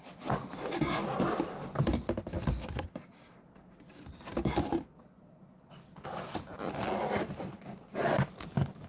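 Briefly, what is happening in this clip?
Cardboard and plastic packaging of 1:64-scale die-cast model cars being handled and opened.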